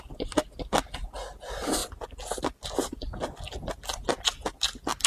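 Close-up eating sounds: a person chewing a mouthful of stir-fried rice noodles with vegetables and meat, a rapid, irregular run of wet crunching and smacking clicks, with one longer rushing sound about two seconds in.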